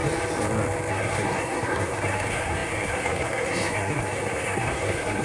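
Steady faint hum with a few thin, unchanging tones and no distinct events.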